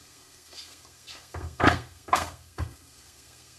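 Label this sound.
frying food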